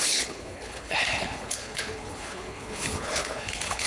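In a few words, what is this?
cordless drill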